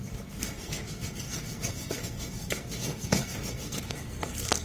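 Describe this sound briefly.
Popped popcorn tumbling and rattling inside a lidded stainless-steel pot as the pot is shaken to coat the popcorn with cheese powder. It makes a continuous rustle with irregular clicks and knocks against the metal.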